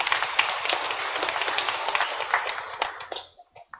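Congregation applauding, a dense patter of many hands that dies away about three and a half seconds in.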